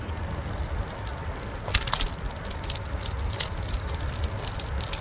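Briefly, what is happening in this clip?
Bicycle riding on a paved path, heard from a handlebar-mounted camera: a steady low wind rumble on the microphone and tyre noise, with scattered sharp clicks and rattles as the bike goes over bumps and joints in the concrete.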